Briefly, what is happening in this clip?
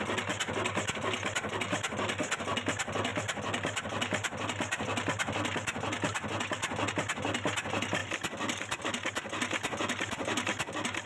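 22 HP Fazal diesel engine, a Ruston Hornsby-type old horizontal diesel, running steadily with a rapid, even beat.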